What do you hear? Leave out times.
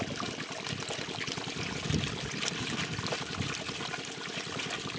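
Water running through a cut in a mud bank and spilling into a plastic crate of small fish: a steady trickle and pour with many small splashes.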